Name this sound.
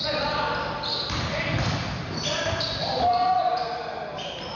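basketball game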